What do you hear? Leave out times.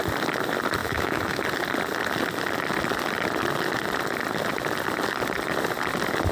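Rain falling steadily: an even hiss of many small drops.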